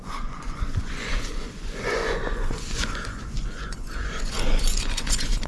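A rock climber breathing hard with effort while climbing, with metal climbing gear clinking and scraping.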